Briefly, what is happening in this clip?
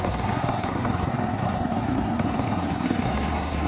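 Two-stroke ECHO backpack leaf blower engine running at a steady idle.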